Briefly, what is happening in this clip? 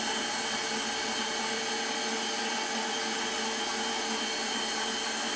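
Electric stand mixer running steadily, its beater whipping butter, sugar and eggs into cake batter with a constant motor hum.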